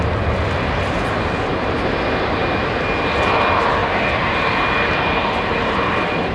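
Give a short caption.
Jet airliner engines running continuously with a thin, high whine over the noise.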